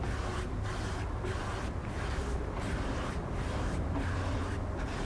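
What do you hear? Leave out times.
Paintbrush stroking a glossy finish onto scorched, grooved wooden planks.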